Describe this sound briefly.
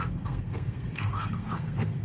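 Chunks of soft, powdery ice crunching and crackling in many quick, irregular cracks, over a steady low hum.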